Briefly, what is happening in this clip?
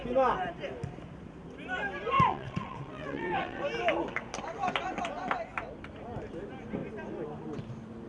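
Football players and coaches shouting to each other across the pitch during play.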